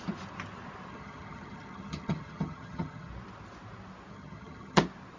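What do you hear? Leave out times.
Handling noise as a plastic grid mounting board is pressed down over sphagnum moss on a plastic bucket.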